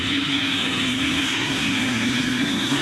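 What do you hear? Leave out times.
Super Stock pulling tractor's turbocharged diesel engine running flat out under load, its pitch wavering slightly.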